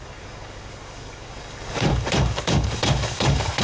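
A low steady rumble, then from about two seconds in a run of hard thumps, about three a second: a hand pounding on a car's window and door.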